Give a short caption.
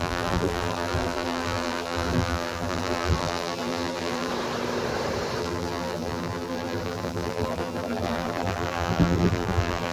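Ocean surf breaking on a beach below, a steady rush, with wind buffeting the microphone in low gusty rumbles.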